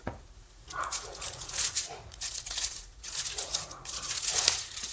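Aluminium foil crinkling and crackling as a foil-wrapped packet is handled and pressed open, a run of short irregular crackles.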